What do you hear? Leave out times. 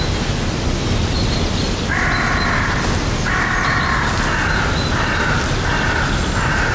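Crows cawing: several bouts of short, harsh, repeated caws, over a steady low background rumble.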